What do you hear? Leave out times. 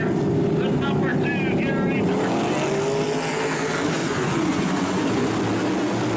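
A field of dirt-track Super Street cars with V8 crate engines racing together.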